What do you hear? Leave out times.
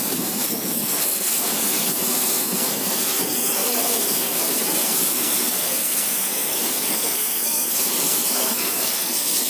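Pressure washer's high-pressure water jet hissing steadily as it sprays onto a backhoe loader's tyre and bodywork.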